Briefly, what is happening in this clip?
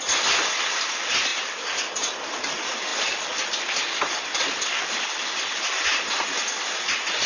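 Chain-link gate rattling and clanking again and again as a dog climbs up it, over a steady loud hiss.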